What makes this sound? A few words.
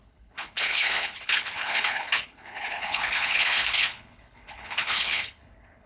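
wind-up toy car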